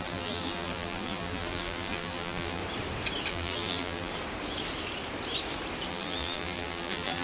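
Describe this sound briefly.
Several wild birds chirping and calling now and then, short high notes scattered over a steady rushing noise that is the loudest thing throughout.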